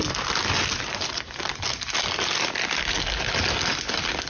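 Small clear plastic zip-top bag crinkling as it is pulled open and handled, in irregular bursts.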